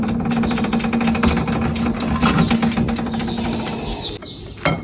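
Electric toaster oven toasting bread slices: a steady hum with fast, even mechanical ticking that stops about four seconds in, followed by one sharp click.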